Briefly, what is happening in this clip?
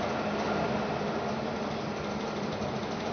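Athens Metro Line 1 train running, heard from inside the carriage: a steady rumble of wheels on track with a steady hum. A few brief high clicks come through at intervals.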